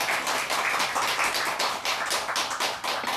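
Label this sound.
applause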